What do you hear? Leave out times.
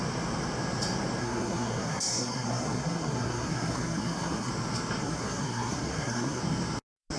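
Steady rumble of a train running, heard from inside the passenger car.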